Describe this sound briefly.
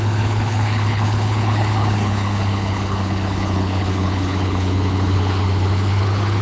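Heavy diesel machinery engines running steadily, their pitch shifting a few times as the revs change.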